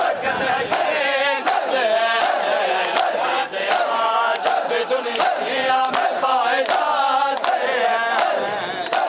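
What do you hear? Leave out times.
A crowd of men chanting together while beating their chests with open hands in matam.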